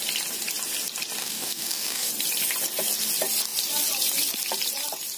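Chopped garlic sizzling in hot oil in a frying pan: a steady hiss with scattered small crackles.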